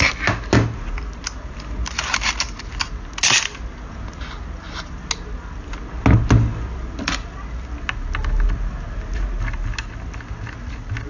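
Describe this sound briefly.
Scattered sharp clicks and light knocks of a Contarex SLR camera body being taken apart by hand: a small screwdriver working its screws and metal parts being handled and set down.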